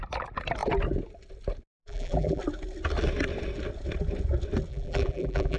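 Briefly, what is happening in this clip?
Water sloshing and gurgling against a camera at the surface and underwater, a muffled low rumble with scattered clicks and bubbling.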